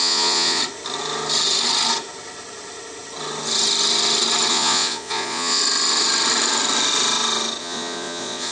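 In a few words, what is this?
wood lathe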